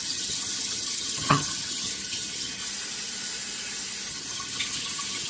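Kitchen faucet running steadily into the sink during dishwashing, with one short, loud clunk about one and a half seconds in.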